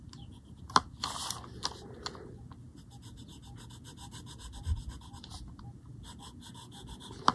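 White charcoal pencil rubbing on a paper tile in faint, scratchy strokes, with a sharp click about half a second in.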